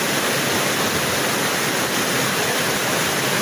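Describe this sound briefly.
Fast-flowing floodwater rushing over rocks in a swollen mountain river, a steady, dense roar.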